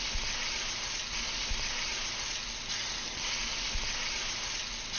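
Food sizzling steadily on a hot cooking surface.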